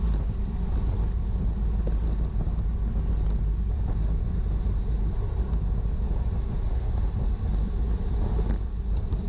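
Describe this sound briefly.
Wind rushing over a GoPro on a racing bicycle at speed: a steady, loud low rumble with tyre and road hiss and a few light clicks and rattles.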